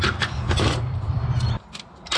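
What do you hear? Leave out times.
Hand tools working on the Vitara's front diff fittings: irregular metal clicks and knocks, with quick runs of ratchet-like clicking, over a low hum that comes and goes.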